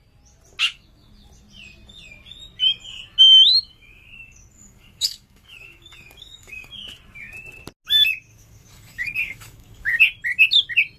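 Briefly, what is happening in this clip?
Oriental magpie-robin singing in bursts of rapid, varied whistled and chattering phrases with short pauses between them.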